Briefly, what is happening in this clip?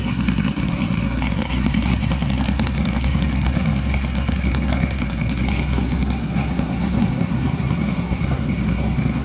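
Drag car's engine idling steadily.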